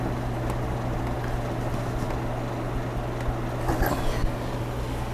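Metal screw clamp of a microphone arm stand being hand-tightened against a desk edge: low rubbing and handling noise, with a few small knocks about three and a half seconds in.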